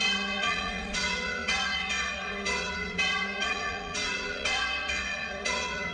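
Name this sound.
church bells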